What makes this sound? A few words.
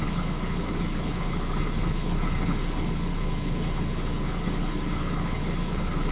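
hum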